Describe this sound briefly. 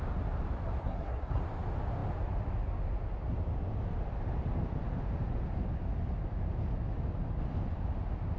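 Steady low rumble of a car driving on a city street, engine, tyre and road noise together.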